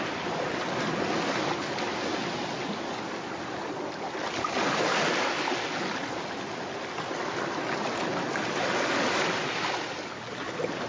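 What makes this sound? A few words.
ocean waves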